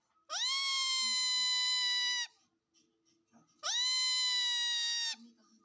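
Indian ringneck parakeet giving two long, drawn-out calls, each rising quickly at the start and then held at a steady pitch; the first lasts about two seconds and the second about a second and a half.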